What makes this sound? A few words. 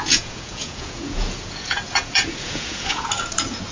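cutlery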